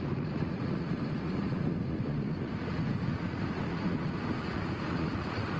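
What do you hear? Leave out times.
John Deere tractor engine running steadily under load as it pulls a reversible mounted plough through wheat stubble.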